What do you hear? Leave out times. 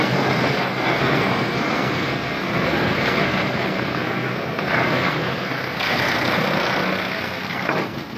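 A 75 kW electric drum wood chipper and its chip conveyor running: a loud, continuous machinery noise that swells and dips as wood goes through.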